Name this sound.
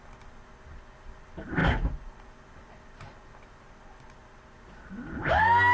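electric motor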